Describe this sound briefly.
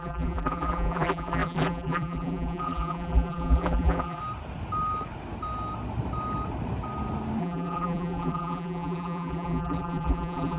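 Backup-style warning alarm on a 2012 Peterbilt 320 Heil side-loader garbage truck beeping steadily while the body is tipped up to dump, over the truck's diesel running.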